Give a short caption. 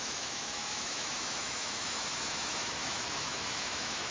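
Homemade jet engine running steadily on its test stand: a loud, even rushing noise with a faint high whine that drifts slowly in pitch.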